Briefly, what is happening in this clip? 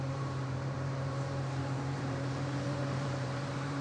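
Diesel engine of a Tigercat 234 knuckleboom log loader running steadily at an even pitch as it loads logs onto a trailer.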